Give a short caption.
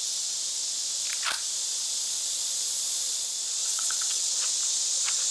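A knife being drawn from a leather quick-draw belt sheath.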